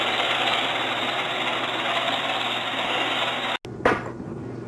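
Robot vacuum running, a steady whirring hum of its motor and brushes, which cuts off abruptly nearly four seconds in. After it come a few light taps of a cat's paws on a hard floor.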